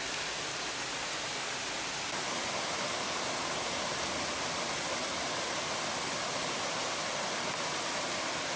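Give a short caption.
Steady rush of a small waterfall and stream, an even hiss of falling water.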